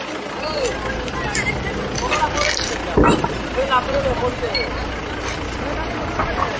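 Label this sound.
vehicle horn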